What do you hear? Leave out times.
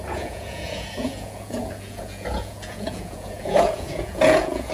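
Domestic pigs grunting.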